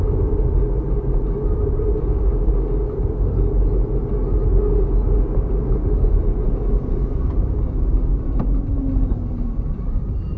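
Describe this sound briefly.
Steady low rumble of a car's engine and tyres on the road, heard from inside the cabin while driving.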